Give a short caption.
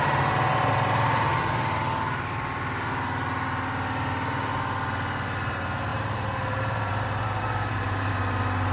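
Diesel engine of an old Mudcat horizontal sand dredge running just after starting.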